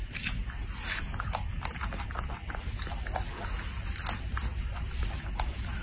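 A baby monkey biting and chewing strawberries, with irregular wet smacks and clicks over a steady low background noise.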